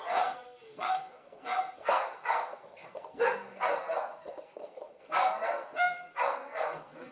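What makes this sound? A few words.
dog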